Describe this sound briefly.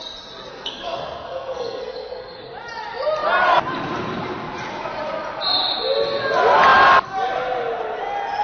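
Basketball game sounds echoing in a large gym: the ball bouncing on the court, sneakers squeaking, and voices of players and spectators.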